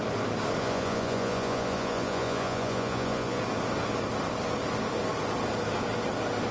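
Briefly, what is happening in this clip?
Cable car winding machinery running: electric drive motors, gearboxes and large sheave wheels hauling the cables, giving a loud, steady mechanical drone with a low hum.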